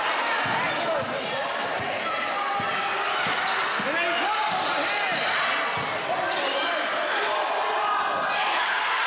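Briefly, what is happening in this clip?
Basketball game in a gymnasium: a basketball bouncing on the hardwood court amid a steady din of spectators' and players' voices, echoing in the hall.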